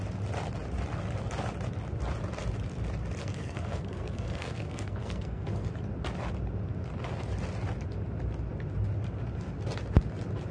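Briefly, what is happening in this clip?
Paper and plastic packaging rustling and crinkling in irregular bursts as a small parcel is handled and opened by hand.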